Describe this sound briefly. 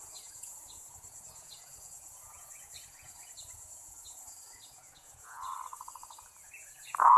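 Zebra dove (merbok) cooing in its staccato, rattling trill.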